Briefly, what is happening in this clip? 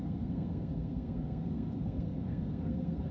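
Steady cabin noise inside an Airbus A320 climbing after takeoff: the jet engines and rushing air make a loud, even, deep rumble with no breaks.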